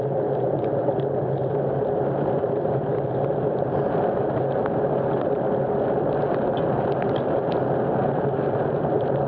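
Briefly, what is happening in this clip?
Steady drone of a running vehicle with road noise, even throughout.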